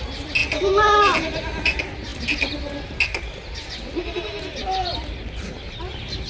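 Totapuri goats in a moving herd bleating: one loud, wavering bleat about half a second in, then several fainter, shorter bleats later on.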